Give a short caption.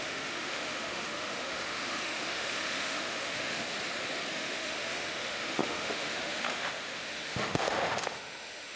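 Array of ground fountain fireworks burning with a steady rushing hiss of sparks.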